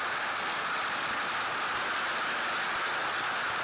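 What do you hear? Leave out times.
Motorcycle riding at speed on a track, heard from a camera mounted on the bike: wind rush over the microphone with the engine running underneath.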